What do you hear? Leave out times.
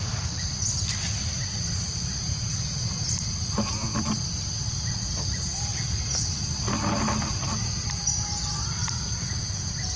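Steady high-pitched insect chorus with a low rumble underneath and a few faint clicks and rustles.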